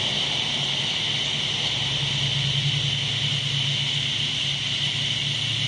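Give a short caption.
A chorus of annual cicadas singing: a loud, steady, high-pitched buzz that holds without a break.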